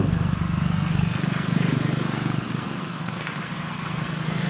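A steady motor hum, low and even, under a constant hiss; it dips slightly about three seconds in and picks up again near the end.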